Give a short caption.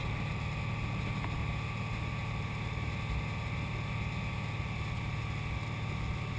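Speedboat engine running steadily at towing speed, with the rush of water in its wake.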